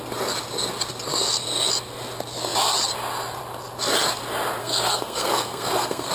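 Ice hockey goaltender's skate blades scraping and carving across the ice in a series of crease pushes, a scrape roughly every second, over a steady low hum.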